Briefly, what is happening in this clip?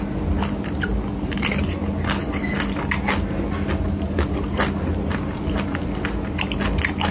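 A person biting and chewing pieces of mango, with many small mouth clicks over a steady low hum.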